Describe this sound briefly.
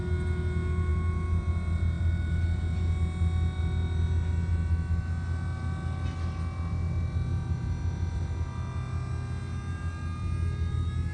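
Hydraulic pump motor of a squeeze bale bed whining as the arms clamp and lift a round hay bale, over a steady low hum.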